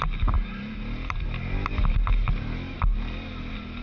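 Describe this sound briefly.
Can-Am 500 XT ATV engine running under load, its revs rising and falling as it climbs a rough, rocky forest trail. Frequent knocks and clatter come from the machine jolting over rocks and roots.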